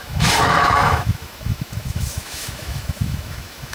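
A single animal call lasting about a second, starting about half a second in, over an irregular low rumble.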